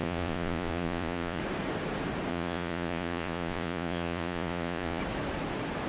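Steady wash of sea surf along a rocky shore, with a few faint, short high peeps around the middle.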